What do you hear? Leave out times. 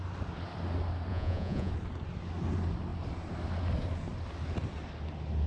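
Twin Mercury outboard motors running steadily at speed, a low drone under the rush of the boat's wake, with wind buffeting the microphone.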